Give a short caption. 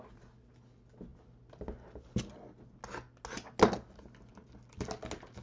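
Trading cards and plastic sleeves being handled on a tabletop: irregular rustling and crinkling with sharp clicks and taps.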